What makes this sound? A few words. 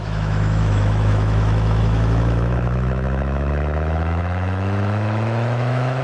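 car engine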